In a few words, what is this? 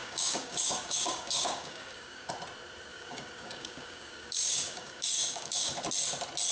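ratchet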